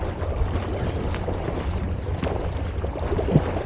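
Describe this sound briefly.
Sea water splashing and sloshing as a swimmer kicks and strokes close by, with wind rumbling on the microphone.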